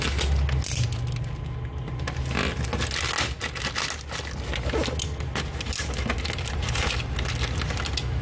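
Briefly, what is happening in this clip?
A black plastic mailer bag being torn open and crinkled by hand around a cardboard box: irregular rustling with sharp ripping strokes, some louder than others.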